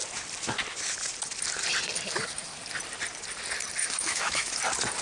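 Two dogs playing on gravelly sand: scattered short, irregular sounds of quick steps and brief dog noises.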